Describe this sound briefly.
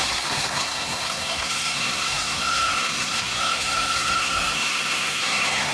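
Kenwood food processor running, its blade crushing Oreo cookies into fine crumbs.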